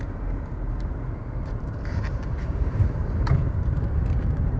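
Low, steady rumble of road traffic, with a few faint clicks, the sharpest about three and a half seconds in.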